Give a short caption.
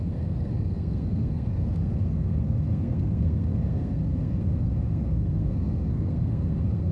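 Steady low roar of airflow and jet engines inside the cabin of an Airbus A321 descending on final approach.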